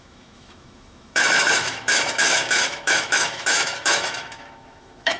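Wooden spoon knocking against the inside of a stainless steel pot while working a pat of butter around the bottom: about three quick strikes a second for some three seconds, starting over a second in, with the metal ringing briefly at each strike, and one more knock near the end.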